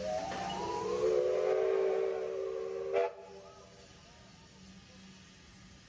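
Victorian Railways A2-class steam locomotive's whistle blown once in a long blast of about three seconds, swelling and then cut off sharply.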